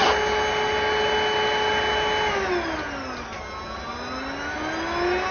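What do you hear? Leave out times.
Prettycare W200 cordless stick vacuum motor running with a steady whine.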